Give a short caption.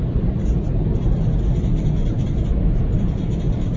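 A paintbrush's bristles rubbing and scraping against a palette tray as red and green paint are stirred together.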